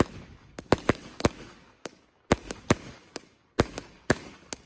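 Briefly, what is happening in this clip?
Multi-shot consumer firework cake firing shot after shot.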